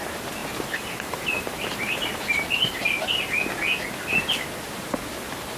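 A songbird singing a rapid, warbling run of short chirping notes for about four seconds, over the hiss of the forest, with scattered sharp clicks of footsteps on the trail.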